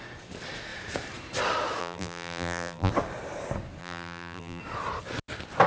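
A climber breathing hard after a bouldering attempt: he is out of breath, with a few light knocks along the way.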